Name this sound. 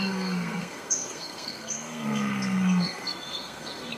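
deer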